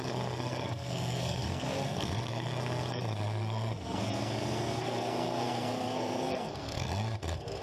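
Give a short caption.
Demolition derby car's engine heard from onboard, revving up and falling back again and again through open exhaust stacks in the hood.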